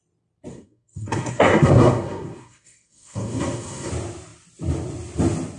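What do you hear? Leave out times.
Kitchen handling noises: a few light knocks and clatters of things being moved and set down on the countertop.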